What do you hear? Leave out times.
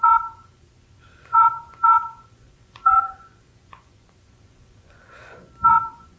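Keypad tones of an LG 442BG flip phone as its number keys are pressed to type a text note.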